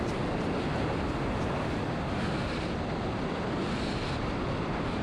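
Whitewater rushing and splashing around a surfboard as it rides a wave, heard from a camera on the board's nose, with wind buffeting the microphone. A dense, steady rush with no letup.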